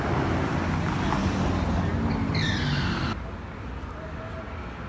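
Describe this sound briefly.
City street traffic: cars driving past close by, with a steady low engine rumble.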